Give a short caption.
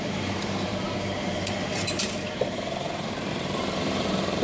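Self-serve soft-serve ice cream machine humming steadily, with a few sharp clicks.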